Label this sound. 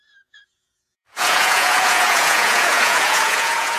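wail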